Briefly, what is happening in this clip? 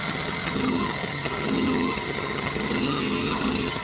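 2003 Honda CR125R's single-cylinder two-stroke engine being ridden, its pitch repeatedly rising and falling with the throttle.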